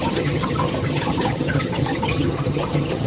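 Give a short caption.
Kitchen tap running steadily into a stainless steel sink as a plant's roots are rinsed clean of soil under the stream, with small splashes and clicks from the hands working in the water.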